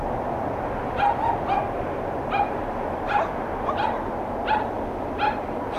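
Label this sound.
dog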